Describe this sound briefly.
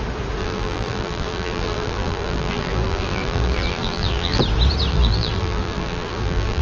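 Honey bees buzzing in a steady hum around an opened hive as its frames are handled.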